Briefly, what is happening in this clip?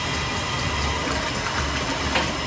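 Steam beam pumping engine running: a steady mechanical sound with a low, unevenly pulsing beat and an occasional light click.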